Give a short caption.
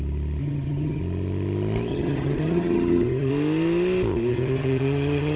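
Porsche 991.2 Carrera 4S's 3.0-litre twin-turbo flat-six, heard at the exhaust while driving. The revs wander at part throttle.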